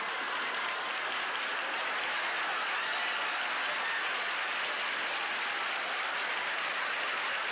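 Sitcom audience applause, steady and even, greeting the closing gag of the episode.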